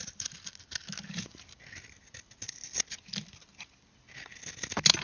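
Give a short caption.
A knife blade shaving and carving a bar of dry soap: a crisp scraping with each stroke, in repeated irregular strokes with short pauses.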